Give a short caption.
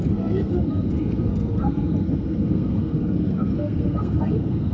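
Steady jet airliner cabin noise heard from a window seat: the engines and the airflow over the fuselage making an even, deep rumble as the plane descends.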